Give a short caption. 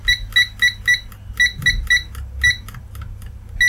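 Continuity bleeper of a Venlab VM-200M multimeter giving about twenty short, high-pitched beeps at irregular intervals as the test probes are tapped together.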